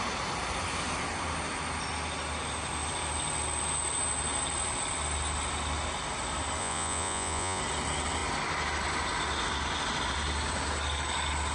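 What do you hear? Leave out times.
ScotRail diesel multiple unit pulling away from the platform.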